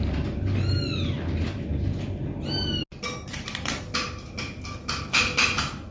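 Baby long-tailed (crab-eating) macaque giving two high-pitched calls, each rising then falling in pitch, about a second apart. Scattered soft clicks and taps follow.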